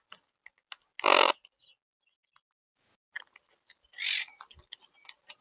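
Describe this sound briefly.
Monk parakeets feeding at a seed feeder.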